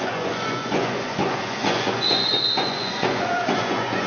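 Crowd noise and voices echoing in an indoor pool hall during a water polo match, with a single short, shrill whistle blast, most likely the referee's, a little over two seconds in.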